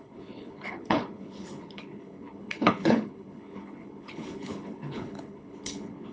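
A few soft clicks and taps of plastic training chopsticks against a plastic plate as a toddler picks up food, over quiet room tone.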